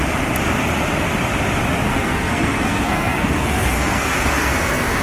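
Fast mountain river rushing over boulders: a steady, unbroken rush of water.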